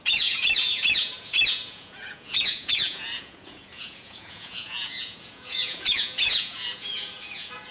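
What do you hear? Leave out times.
Parrots squawking.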